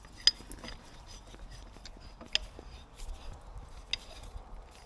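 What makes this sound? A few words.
water spray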